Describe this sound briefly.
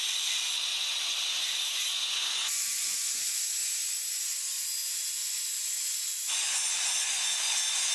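Angle grinder with a thin cut-off disc cutting into the steel jaw of old pincers.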